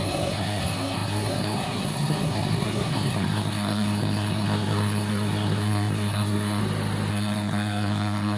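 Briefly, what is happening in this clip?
Jet airliner and pushback tug running on the airport apron: a steady rumble and hiss of engines.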